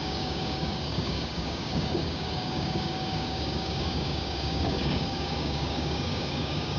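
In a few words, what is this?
car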